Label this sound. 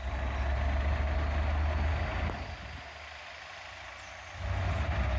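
wind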